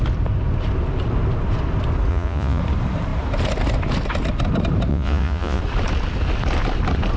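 Wind buffeting the microphone: a loud, steady low rumble broken by crackling gusts.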